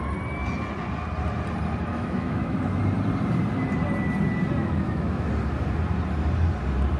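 Fire truck siren wailing: the pitch rises, then holds and slowly falls, fading out about four and a half seconds in. Underneath is a steady low rumble of engines and traffic that grows louder in the second half.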